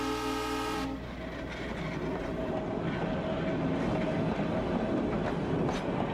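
Train horn sounding a sustained chord that cuts off about half a second in, followed by the rumble of a train rolling on rails, growing louder, with a few sharp clicks of wheels over rail joints.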